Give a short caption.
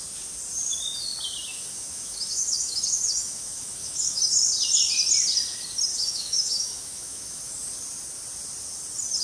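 Forest birdsong.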